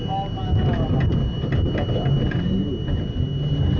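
R42 subway train starting to move out of an elevated station, heard from inside the front car: steady running rumble with a constant high whine, mixed with people's voices in the car.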